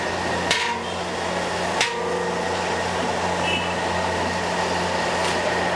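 Two sharp knocks about a second and a quarter apart, as a utensil strikes a plastic bucket while ginger-garlic paste is scraped out of it, over a steady mechanical hum.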